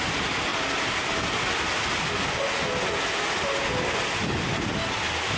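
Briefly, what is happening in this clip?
Rough sea surf breaking and churning over dark lava rocks, a steady rush of whitewater, with wind buffeting the microphone in gusts.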